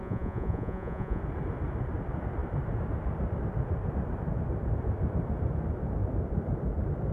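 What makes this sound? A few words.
tornado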